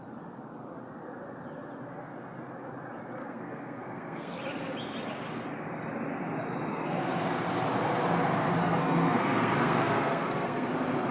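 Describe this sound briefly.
A motor vehicle passing.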